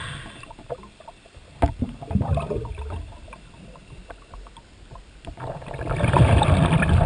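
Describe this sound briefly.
A scuba diver breathing underwater.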